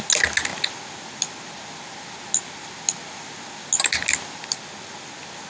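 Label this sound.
keyboard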